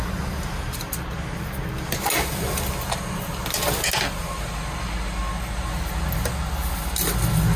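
Light clicks and taps of small bonsai tools and the pot being handled on a tabletop: a sharp tap about two seconds in, a quick double tap about a second and a half later, and a softer one near the end, over a steady low rumble.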